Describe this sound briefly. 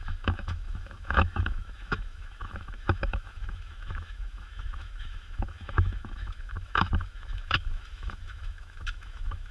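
Running footsteps thudding on a dirt forest trail, heard as muffled, irregular knocks from a camera jostled on a running body, over a steady low rumble of wind and movement on the microphone.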